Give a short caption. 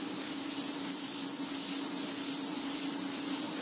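Small gravity-feed paint spray gun spraying car basecoat: a steady hiss of compressed air atomising paint as a colour blend is feathered out over the panel. A steady low hum runs beneath it.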